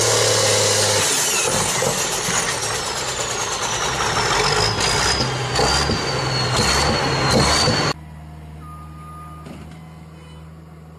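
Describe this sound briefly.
Case IH International tractor's diesel engine running hard at high revs while it pours out black smoke.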